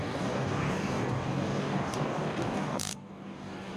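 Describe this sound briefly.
Motor scooter engine running on the move, with wind and road noise.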